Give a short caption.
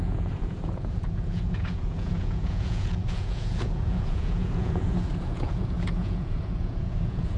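A pickup truck engine idling steadily.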